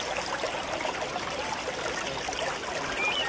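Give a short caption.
Outdoor ambience: a steady, even hiss with groups of short high chirps several times.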